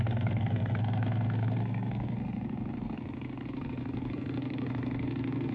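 A piston engine running steadily with a fast, even drone.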